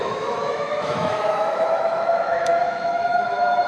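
Emergency vehicle siren winding up in pitch over the first second or so, then holding a steady wail.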